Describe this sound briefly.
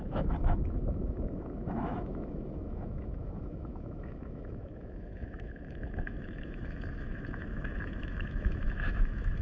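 Wind and lapping water on the camera microphone at a rock pool's edge.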